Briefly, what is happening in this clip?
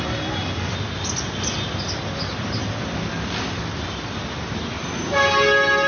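Road traffic running through a congested intersection.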